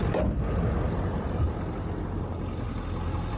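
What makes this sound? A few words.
diesel engine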